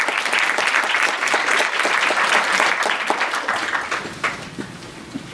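Audience applauding, the clapping thinning out and dying away about a second before the end.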